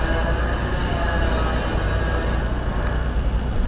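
Steady low background rumble with hiss, no speech, and a single short click near the end.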